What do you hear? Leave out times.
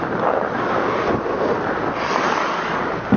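Steady rushing noise of skating on an ice hockey rink, heard through a skater's helmet-mounted camera with air noise on the microphone, and scattered sharp clacks of sticks and pucks throughout.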